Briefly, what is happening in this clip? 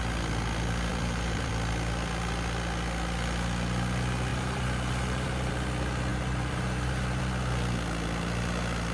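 Modified Mahindra Arjun 605 4x4 tractor's diesel engine running steadily under load while pulling a tillage implement through loose soil. Its note shifts slightly a couple of times.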